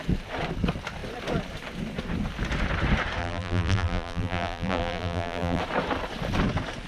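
Wind buffeting an action camera's microphone on a mountain bike riding fast downhill, over the crunch of tyres on a dry dirt trail and the steady clatter and knocking of the bike over bumps. About two and a half seconds in, a denser hiss of tyres scrabbling through loose, dusty dirt.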